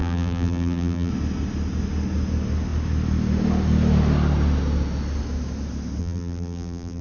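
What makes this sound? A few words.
vehicle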